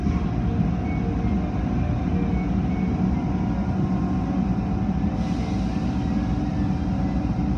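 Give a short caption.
Automatic tunnel car wash heard from inside a car: a steady drone of wash machinery with a held whine.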